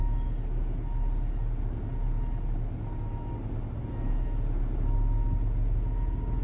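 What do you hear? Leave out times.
Semi-truck engine running steadily, heard from inside the cab while driving slowly.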